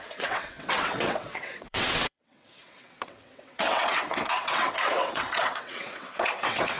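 A few knocks and a short loud burst of hiss, then after a brief hush a dense run of crackling and scraping: hands rummaging inside a paper popcorn box on a wooden table.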